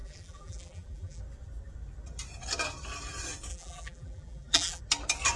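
Metal spoon stirring mutton curry in a pressure cooker pot: a soft scrape about two seconds in, then a few quick clinks of the spoon against the pot near the end.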